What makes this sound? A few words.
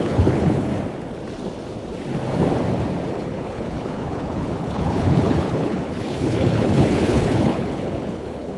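sea waves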